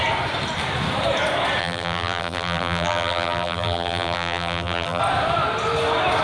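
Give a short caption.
Echoing hubbub of many voices in a large hall.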